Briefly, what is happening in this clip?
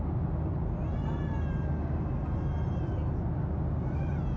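Steady cabin roar of a Boeing 737-800's CFM56-7B engines and airflow heard from a window seat in climb after takeoff. Several short high-pitched cries with wavering pitch sound over it now and then.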